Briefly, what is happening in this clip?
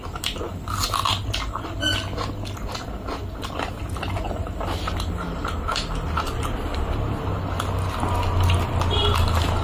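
Close-miked eating sounds: chewing, with many short sharp mouth clicks and smacks.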